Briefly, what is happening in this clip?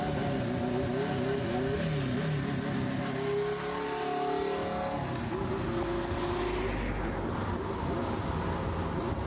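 Yamaha XJ550's air-cooled inline-four engine being ridden and revved up and down repeatedly, its pitch rising and falling, bosozoku-style throttle blipping on a custom motorcycle.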